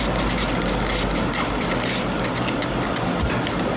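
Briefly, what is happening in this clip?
Twine being wound by hand around a cardboard cone: soft, irregular scratchy rustling and small clicks of string and fingers rubbing on the cardboard.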